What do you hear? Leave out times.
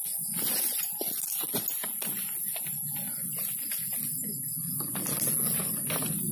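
A steady high-pitched insect drone.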